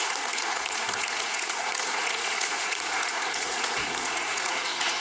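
Spectators applauding: many hands clapping at a steady level.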